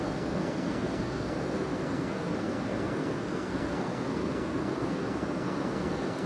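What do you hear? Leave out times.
Amtrak California Zephyr passenger car running along the track, a steady rumble of wheels on rail heard from inside the coach.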